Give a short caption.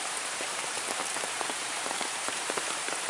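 Steady heavy rain falling on leaves and a wet paved footpath.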